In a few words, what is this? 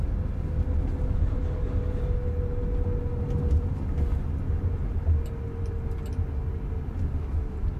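car interior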